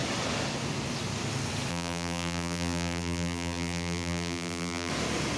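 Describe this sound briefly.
Steady road-traffic hum with a low engine drone underneath, an even background with no distinct events.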